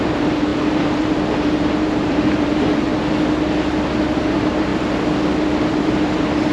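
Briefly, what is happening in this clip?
Water taxi's engine running steadily as the boat cruises, a constant drone under the rush of wind and water passing the hull.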